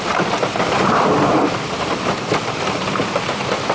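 Cabin noise of an SUV driving slowly over a wet, rough dirt trail: a steady low engine hum under a crackling noise with scattered small clicks and knocks, louder for a moment about a second in.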